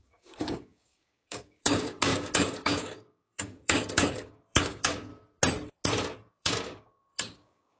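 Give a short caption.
Hammer tapping on a screwdriver held against the bendix drive of a Paris Rhone starter clamped in a vise: dozens of quick metal-on-metal taps in short runs, several leaving a thin metallic ring.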